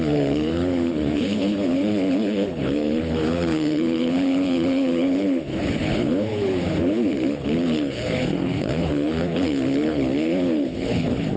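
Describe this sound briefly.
KTM MX2 motocross bike's engine under race throttle, heard from the rider's helmet: the revs rise and fall over and over as he opens and shuts the throttle through turns and up a hill.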